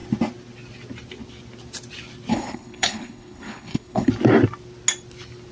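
Packed cornstarch crunching and squeaking as a gloved hand squeezes it in a glass dish, in several separate short bursts, the loudest about four seconds in.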